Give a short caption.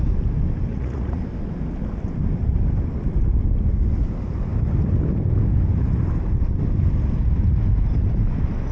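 Wind buffeting the microphone, a loud steady low rumble, over water lapping at the bank.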